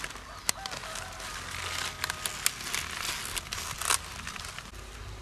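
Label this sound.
rooster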